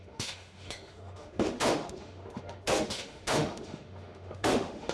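Rifle shots from a Primary Weapon Systems UXR fired semi-automatically: about six loud, sharp reports at an uneven pace, roughly one every half second to a second, with a couple of fainter shots between them.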